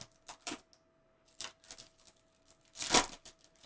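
Baseball card pack wrapper being handled and torn open by gloved hands: a few light crinkles and clicks, then a louder rip about three seconds in.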